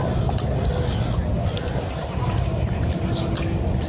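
Howler monkeys chewing biscuits, with scattered sharp lip-smacking clicks over a low steady background rumble. The lip-smacking is a sign that the monkeys are content with their food.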